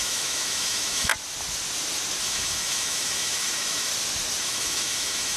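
Steady outdoor ambience with a constant high-pitched hum in the background, broken once by a single sharp click about a second in.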